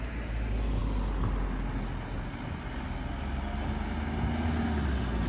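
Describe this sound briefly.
Cars driving across a level crossing: engine and tyre noise growing louder as a Renault Kangoo van comes up close and passes.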